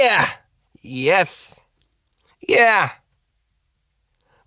Speech > Solo speech
Surfer dude - kit - Aggrements (Kit)
Subject : Recording my friend going by OMAT in his van, for a Surfer like voice pack. Date YMD : 2025 August 06 Location : At “Vue de tout Albi” in a van, Albi 81000 Tarn Occitanie France. Shure SM57 with a A2WS windshield. Weather : Sunny and hot, a little windy. Processing : Trimmed, some gain adjustment, tried not to mess too much with it recording to recording. Done in Audacity. Some fade in/out if a one-shot. Notes : Tips : Script : Oh yeah. Yes Yea For sure, bro. You know it. Totally, man. Locked in. Heck yeah, let’s ride.
2025, 20s, A2WS, Adult, aggreement, August, Cardioid, Dude, English-language, France, FR-AV2, In-vehicle, kit, Male, mid-20s, Mono, ok, pack, RAW, Single-mic-mono, SM57, Surfer, Tascam, VA, Voice-acting, yes